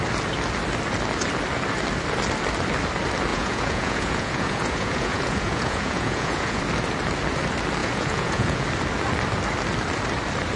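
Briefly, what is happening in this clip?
Heavy rain falling steadily on a wet paved road, a constant hiss with no letup.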